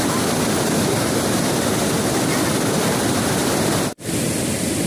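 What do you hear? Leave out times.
Rocky mountain stream rushing over stones and small cascades: a steady hiss of running water.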